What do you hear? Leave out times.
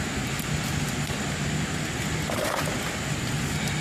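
Hands tying a grass binding around split bamboo over a fan-palm leaf: a few small clicks.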